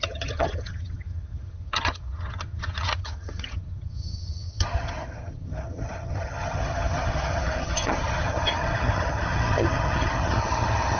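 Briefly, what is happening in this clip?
Light knocks and clicks of camp cookware being handled.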